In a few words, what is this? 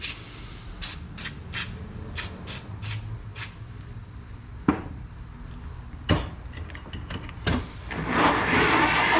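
hole saw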